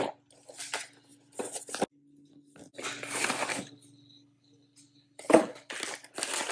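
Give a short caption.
A cardboard snack box being torn open and a foil pouch pulled out of it, with crinkling and tearing in irregular bursts.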